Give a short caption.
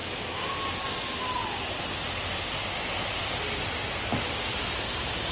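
Outdoor ambience: a steady rushing hiss.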